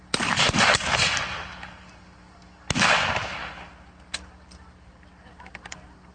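Black-powder rifle-muskets firing: a ragged volley of several shots close together about half a second in, then a single loud shot a little before the middle. Fainter scattered pops of more distant shots follow.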